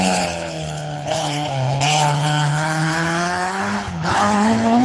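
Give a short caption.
Ford Escort rally cars' engines revving hard. The pitch climbs and drops again and again through gear changes and lifts, with louder swells as each car passes close.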